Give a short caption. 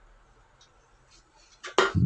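Signoraware plastic storage containers and lids being handled and stacked.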